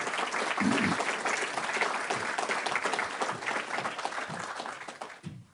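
Audience applauding, a dense patter of many hands clapping that stops fairly suddenly about five and a half seconds in.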